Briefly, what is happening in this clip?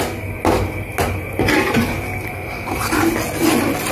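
Steel spoon stirring and knocking against a frying pan of curry masala.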